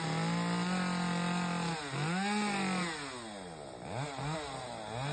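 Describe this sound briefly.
Chainsaw cutting into the old frond bases at the crown of a Canary Island date palm.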